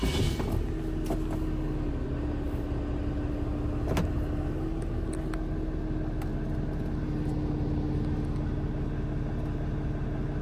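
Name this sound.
diesel engine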